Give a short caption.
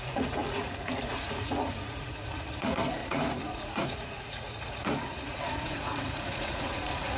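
A spatula stirring and scraping onion-tomato masala paste in a nonstick kadai.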